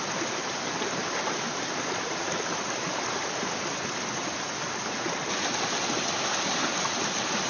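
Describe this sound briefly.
Shallow mountain stream running over rocks, a steady rushing and gurgling of water.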